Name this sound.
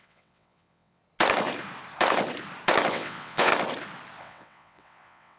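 rifle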